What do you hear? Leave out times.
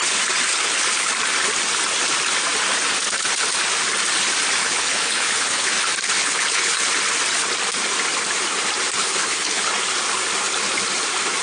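Steady rush of a forest stream and small waterfall.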